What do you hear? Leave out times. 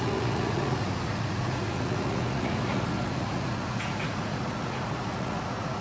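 1999 Ford F-250 pickup's engine idling steadily, a constant low hum with no revving.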